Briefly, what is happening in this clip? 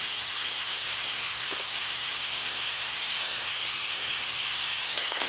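A large flock of birds packed into the treetops, many calling at once in a steady, dense high chatter.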